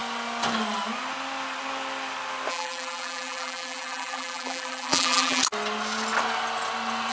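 A faint, steady machine hum whose pitch shifts slightly a couple of times, broken about two thirds of the way in by two sharp knocks half a second apart, the second much louder.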